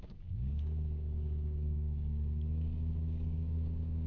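A lifted two-wheel-drive Ford Econoline van's engine under full throttle, pushing through soft sand with the rear locker engaged, heard from inside the cab. Just after the start the engine note dips briefly, then climbs back within a second and holds steady and loud.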